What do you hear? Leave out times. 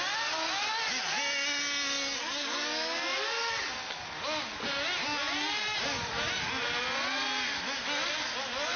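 Small nitro engines of several HPI MT2 radio-controlled monster trucks revving up and down, their high whines overlapping and rising and falling in pitch without a break.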